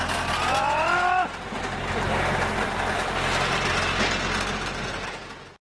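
A steady low engine hum under a constant bed of noise as a car is pushed by hand, with one short rising voice-like call about half a second in. The sound cuts off abruptly near the end.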